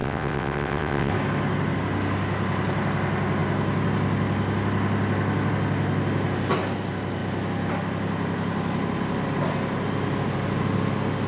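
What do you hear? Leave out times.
Kioti compact tractor's diesel engine running steadily under light load as the tractor climbs onto a trailer, with a few short knocks along the way.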